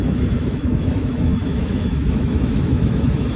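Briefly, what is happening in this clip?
Airbus A380 taxiing, its four Rolls-Royce Trent 900 turbofans running at taxi power as a steady loud rumble.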